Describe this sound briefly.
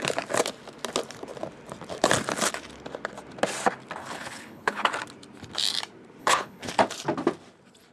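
Plastic shrink wrap being slit, torn and crinkled off a cardboard trading-card box, with the box scraping and knocking on the table in irregular bursts.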